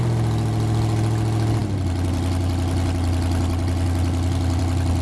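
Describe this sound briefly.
Dragster engine running loudly at a low idle while the car rolls slowly. The engine speed dips, rises and settles a few times.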